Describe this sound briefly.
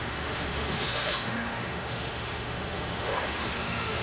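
Mazak Variaxis i-700 five-axis machining centre ball-end milling metal with a 10 mm ball endmill, spindle at 7000 rpm: a steady machine hum and cutting hiss.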